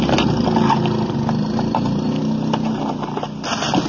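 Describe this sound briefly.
Clear plastic packaging crinkling and rustling as wrapped products are handled and pulled out of a cardboard box.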